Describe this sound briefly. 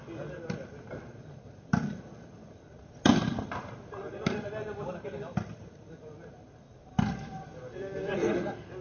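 A volleyball being struck by hand over and over during rallies: many sharp smacks at irregular intervals, some in quick runs, over voices of players and onlookers calling out.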